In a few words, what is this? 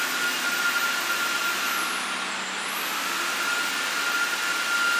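CNC router spindle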